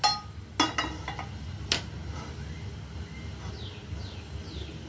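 A few sharp clicks and knocks in the first two seconds as a gas stove burner is lit with a handheld spark lighter, over a low steady hum. Faint bird chirps near the end.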